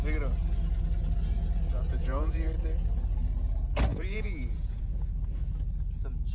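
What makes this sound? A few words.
car engine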